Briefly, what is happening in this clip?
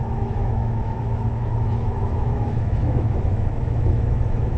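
Running sound of a Tobu 60000 series electric train travelling at speed: a steady low rumble of wheels on rail, broken by occasional rail-joint clacks.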